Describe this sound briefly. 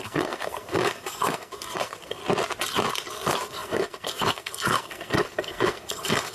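Hard ice cubes frozen with pomegranate being bitten and crunched between the teeth.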